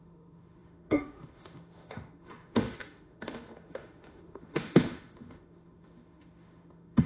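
Plastic food storage container's snap-on lid being pressed shut: a string of sharp plastic clicks and knocks, loudest in a quick cluster near the end.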